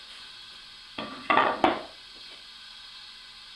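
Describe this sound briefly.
Wooden offcuts knocking and clattering: two short clatters of scrap boards being handled.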